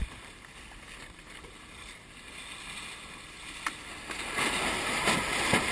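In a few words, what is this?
sailboat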